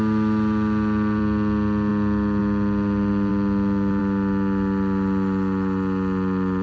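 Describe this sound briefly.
Federal Signal STH-10 outdoor warning siren winding down after its attack-signal test: one steady wail that slides slowly and evenly down in pitch and fades as the rotor loses speed.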